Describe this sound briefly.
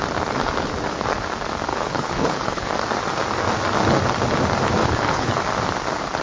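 Heavy rain falling steadily during a thunderstorm.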